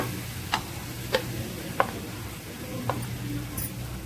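Wooden spatula tapping and scraping on a ceramic plate, seven or so sharp knocks spaced about half a second apart, over a faint sizzle of grated raw mango frying in oil in the pan.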